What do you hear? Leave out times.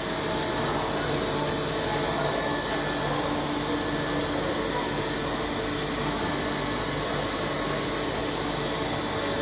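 Mazak Nexus HCN 5000 horizontal machining center running, a steady machine hum carrying several held tones.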